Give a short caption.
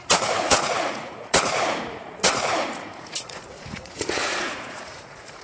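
Semi-automatic pistol shots fired rapidly, mostly in quick pairs and small strings with short breaks between them, about twenty shots in all, each trailing off in a short echo.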